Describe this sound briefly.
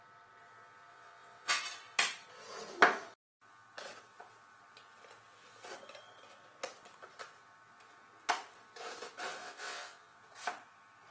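Handling noises of a PVC pipe and a cardboard band being worked on a tabletop: rubbing and scraping with a series of knocks and taps.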